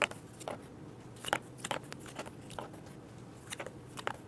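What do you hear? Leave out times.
Cardboard game tiles being set down one by one on a game board: a scatter of light, irregular clicks and taps.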